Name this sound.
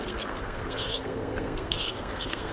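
hum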